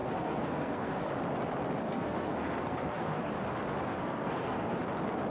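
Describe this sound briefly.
Steady road noise of a car driving at a constant speed: an even rush of tyres and wind that does not change in level.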